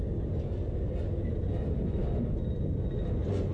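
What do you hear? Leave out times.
Vintage electric tram with a trailer car rolling slowly over depot tracks and points, under a steady low rumble.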